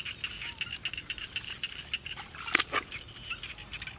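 Bare hands digging through thick, waterlogged mud, giving irregular wet squelches and slaps, with one louder slap nearly three seconds in.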